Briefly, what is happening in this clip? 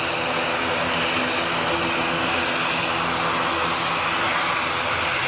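ATR 72 turboprop airliner taxiing, its two turboprop engines running at low power with a steady hum of several tones over a hiss.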